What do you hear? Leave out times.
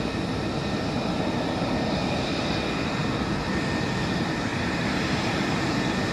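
Fighter jet engines running on the flight line.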